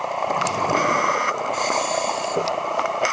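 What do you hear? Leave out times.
Underwater scuba diver breathing through a regulator: two drawn breaths with a whistling hiss, over a steady underwater hiss with a few faint clicks.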